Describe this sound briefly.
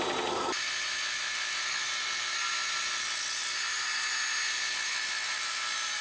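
Power tools running in a woodworking shop, in two edited stretches.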